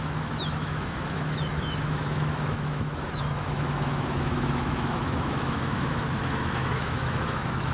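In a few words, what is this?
outdoor ambience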